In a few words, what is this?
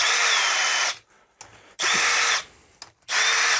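cordless drill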